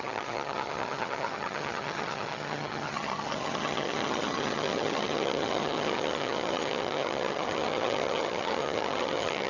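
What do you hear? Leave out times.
Carriages of a steam train rumbling and clacking over a level crossing while the crossing bell rings rapidly.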